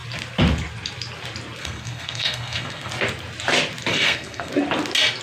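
Potato slices frying in hot ghee in a pan: a steady sizzle with scattered pops and crackles. A single dull knock comes about half a second in.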